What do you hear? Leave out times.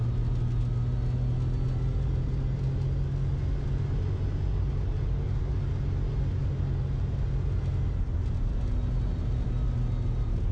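Off-road side-by-side's engine running hard while driving across sand.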